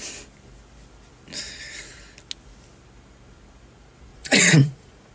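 A man's single cough about four seconds in, after two short breathy rushes of air.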